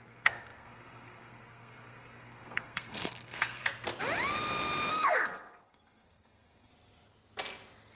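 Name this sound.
disc sander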